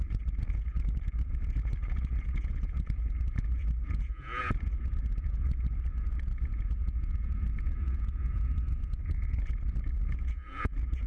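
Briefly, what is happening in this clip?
Steady loud rumble of wind and trail noise on a camera riding a mountain bike fast down a rough dirt forest trail.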